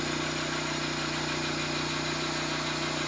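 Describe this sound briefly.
Engine of a Vallee Green Monster Wide portable band sawmill running steadily under load while its band blade cuts through a 48-inch maple log, with a constant hiss of sawing over the engine's drone.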